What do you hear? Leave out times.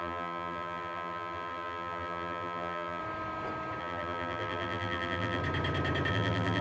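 Mazak CNC lathe running with a crankshaft spinning in it.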